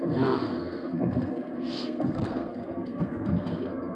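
Steady road and engine noise inside a moving car's cabin at highway speed. A short wavering voice sound comes about half a second in.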